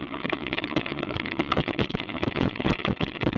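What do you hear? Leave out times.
Ride noise from moving fast over a rough trail: a steady rumble with many small rattles and knocks from the bumps.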